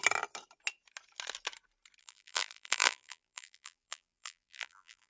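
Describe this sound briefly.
Hook-and-loop (velcro) fastener ripping as toy plastic fruits are cut apart with a knife and pulled off a velcro catch disc: runs of short crackling rips, with several longer tearing stretches.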